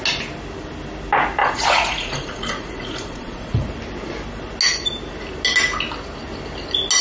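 A metal teaspoon knocking and clinking against a plastic jug and a small drinking glass while yeast is stirred into water. A cluster of knocks with a short watery scrape comes about one and a half seconds in, then several separate ringing clinks of spoon on glass near the end.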